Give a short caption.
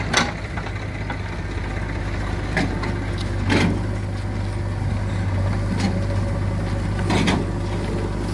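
JCB 3DX backhoe loader's diesel engine running steadily while the backhoe works a large log, with a few short knocks scattered through it.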